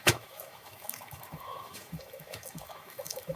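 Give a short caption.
Scattered knocks and clinks as a round metal lid and a brick are set over the mouth of a clay tandoor.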